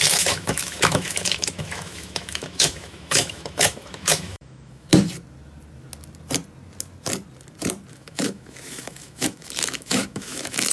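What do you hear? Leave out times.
Hands squeezing and kneading slime, making quick sticky pops and crackles. It starts with dense, loud crackling from clear slime being squashed.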